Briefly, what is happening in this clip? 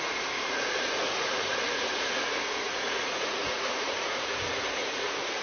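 Hand-held hair dryer running steadily on a dog's wet fur: a continuous rush of blown air with a faint motor whine.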